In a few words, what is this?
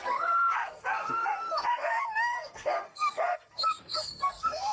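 dog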